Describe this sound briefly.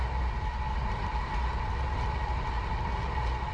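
Steady loud rumble with a constant hum, the noise of riding a bicycle along a paved path: wind and tyre noise picked up by a bike-mounted camera.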